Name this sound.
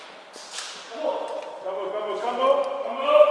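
voices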